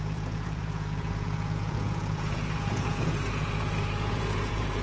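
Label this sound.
excavator engine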